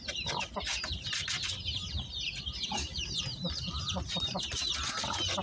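Chickens clucking faintly, with many short, high-pitched calls scattered throughout.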